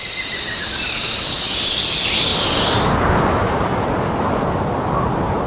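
Forest ambience: a steady high-pitched trill that swells and ends with an upward sweep about two and a half seconds in, over an even rushing noise that grows louder through the middle.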